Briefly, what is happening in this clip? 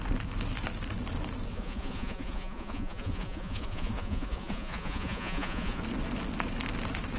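Mountain bike tyres rolling over a dirt and gravel trail strewn with leaves: a steady crackling rumble full of small ticks.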